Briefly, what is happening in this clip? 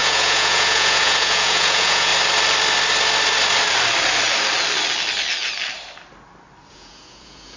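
Corded electric drill spinning a chopstick pressed into a wooden block, the motor running steadily under load as the friction chars the wood and makes it smoke.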